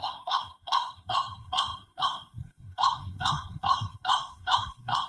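Recorded white-breasted waterhen (ruak-ruak) calls played from a mobile phone's speaker as a trapping lure call. One call note repeats about twice a second, with a short break about two seconds in.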